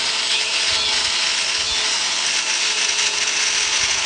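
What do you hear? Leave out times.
Angle grinder with an abrasive cut-off disc cutting into a rusty steel I-beam. It makes a steady, continuous grinding.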